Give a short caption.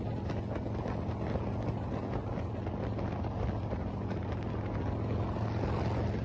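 Cruiser motorcycle engine running steadily at highway speed, with wind rushing over the microphone.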